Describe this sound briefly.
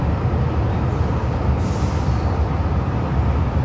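Refurbished Metro-Cammell electric multiple-unit train on the MTR East Rail Line running along the track, heard from on board as a steady low rumble.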